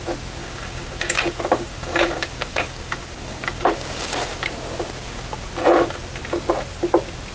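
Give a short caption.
Irregular small clicks, taps and scrapes of hands handling stripped wire leads and poking them into the slots of a plug-in power meter's outlet.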